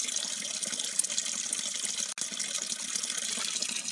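A thin stream of water pouring and splashing onto rock as hands rinse leafy greens under it, a steady splashing rush with a momentary dropout a little past halfway.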